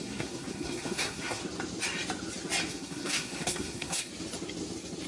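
Milking parlour machinery: a steady low hum with an uneven run of short hisses and metallic clinks, roughly two a second.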